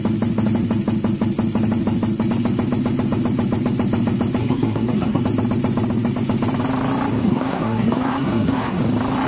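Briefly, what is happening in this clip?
Ported, carburetted Suzuki Satria F150's single-cylinder four-stroke engine running through a roadrace exhaust, very loud with a fast, choppy pulse.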